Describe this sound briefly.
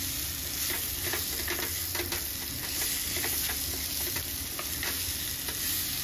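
Potato and eggplant pieces sizzling as they fry in spiced oil in a nonstick pan, stirred with frequent scrapes and clicks of the utensil against the pan.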